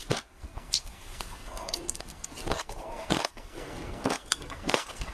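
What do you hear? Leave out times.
Chewing and crunching a mouthful of fruit pulp full of small seeds, with many sharp irregular crackling clicks. A metal spoon scrapes and clinks in a glass mug.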